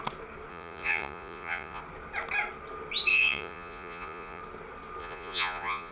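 Rainbow lorikeet giving about five short squawking calls that slide down in pitch, the loudest and highest about three seconds in, while it bathes under a running shower. A steady hiss of falling water runs beneath.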